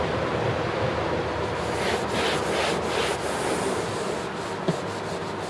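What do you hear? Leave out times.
Cloth wiping and rubbing across a car's vinyl dashboard: a steady, scratchy rubbing made of many fine rapid ticks. A low hum comes and goes underneath.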